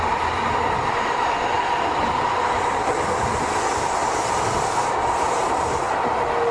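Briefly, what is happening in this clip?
Yokohama Municipal Subway Type 10000 train, with Mitsubishi IGBT-VVVF control and linear-motor drive, running at a steady pace: continuous rolling noise with a steady whine throughout.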